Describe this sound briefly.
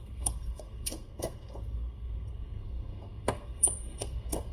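Irregular small metallic clicks and taps of a precision screwdriver removing the tiny screws from a smartphone's internal shield, with a few brief high tinks of small metal parts.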